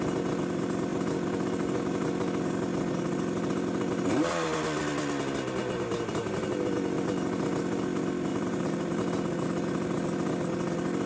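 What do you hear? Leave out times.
1972 Yamaha R5C's 350 cc two-stroke parallel twin idling while it warms up after a cold start.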